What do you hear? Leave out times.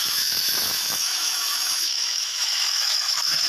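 Angle grinder with a thin cut-off disc cutting into a steel pipe held in a vise.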